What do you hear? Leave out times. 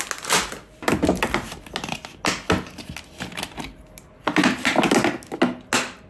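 Dry buckwheat rattling into a stainless steel pot as it is poured from a plastic bag, with crinkling of the bag and scattered clicks and knocks.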